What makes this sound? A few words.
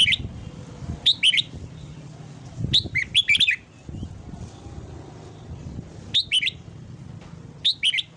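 bulbul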